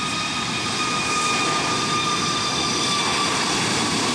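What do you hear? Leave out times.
Southwest Boeing 737 twin jet engines spooling up to takeoff thrust.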